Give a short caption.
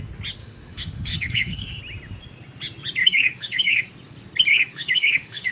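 Sooty-headed bulbul calling: repeated short chattering notes throughout.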